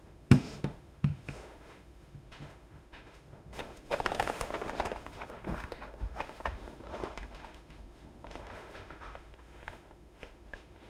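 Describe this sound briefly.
Wooden rolling pin knocking and bumping on a countertop while pie-crust dough is rolled up onto it over parchment paper.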